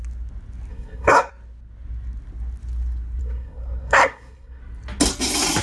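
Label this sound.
dog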